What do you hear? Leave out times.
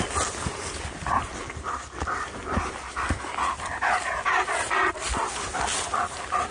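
German shepherd dogs panting close by in short, irregular breaths, with scattered rustles and knocks from movement through long grass.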